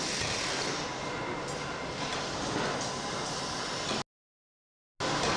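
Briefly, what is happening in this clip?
Large industrial pneumatic forging hammer working a glowing steel workpiece: a dense, continuous din of ram blows and hissing air.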